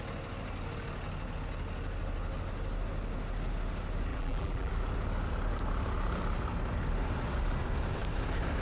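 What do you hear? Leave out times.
A diesel engine idling with a steady low rumble, growing gradually louder.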